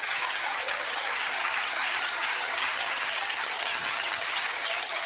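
Studio audience applauding steadily, a dense even clatter of many hands in response to a joke.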